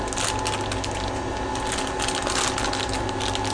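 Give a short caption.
Clear plastic mushroom grow bag crinkling and rustling as gloved hands handle and open it.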